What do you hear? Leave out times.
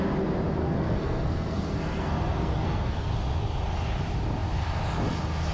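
Steady rumbling noise of a bicycle ride, with wind and road noise and a low engine-like hum.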